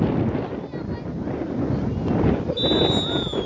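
A referee's whistle blowing one long, steady blast starting near three seconds in, over wind on the microphone and the shouts of young players on the pitch.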